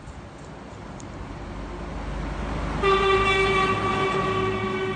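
A vehicle horn sounds one long, steady note lasting about three seconds, starting about two and a half seconds in. Before it, a low rumble builds up.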